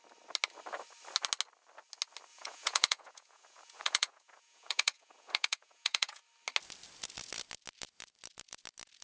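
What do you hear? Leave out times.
A chisel cutting into a log by hand: scattered taps, scrapes and cuts as wood is pared away.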